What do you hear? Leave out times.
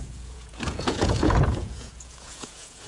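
A series of heavy thuds and knocks with some scraping between them.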